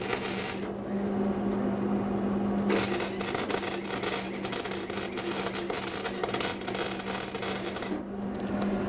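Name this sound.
welder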